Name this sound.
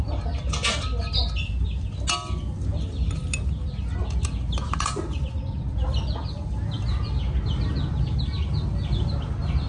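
pliers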